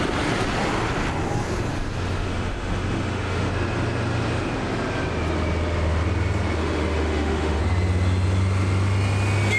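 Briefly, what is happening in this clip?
Large diesel farm tractors driving past one after another, their engines running at a low note that shifts as each one goes by, over tyre hiss on a wet road.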